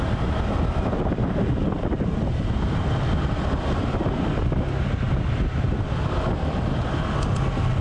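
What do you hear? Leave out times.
Motorcycle being ridden along a road: the engine runs steadily under heavy wind rumble on the microphone.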